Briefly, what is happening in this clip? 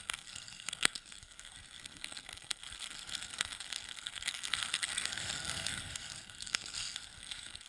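Crackling rustle and wind noise on a ski action camera's microphone.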